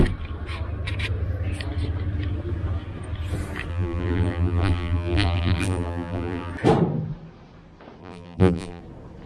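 A motor vehicle's engine running with a low steady rumble that stops about seven seconds in, with a few sharp thumps, one just as the rumble ends and another a couple of seconds later.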